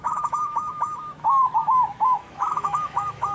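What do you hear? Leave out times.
Zebra doves (perkutut) cooing and answering each other in long runs of quick, rippling coos with short pauses between phrases, the calls overlapping in places.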